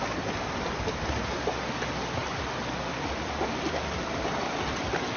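Shallow, rocky stream rushing steadily, with a few small splashes as a large dog wades through the current.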